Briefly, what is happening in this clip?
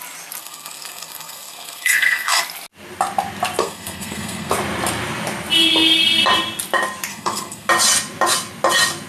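Soft, faint squishing as the bottom of a steel bowl mashes cooked potatoes and tomatoes for pav bhaji in a nonstick kadai.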